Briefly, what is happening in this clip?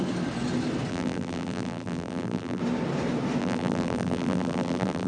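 A double-deck regional push-pull train moving slowly past, with a steady running noise of wheels on rails and a faint steady hum.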